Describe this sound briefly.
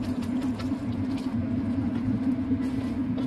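Canned sardines in tomato sauce simmering in a steel wok: scattered small pops and crackles over a steady low hum, with now and then the scrape of a metal spatula against the wok.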